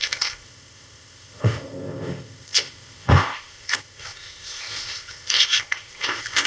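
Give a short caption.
Handling noise of a fan cable and its plastic connector being worked around a motherboard fan header inside a desktop PC case: scattered light clicks and rattles with a few louder knocks.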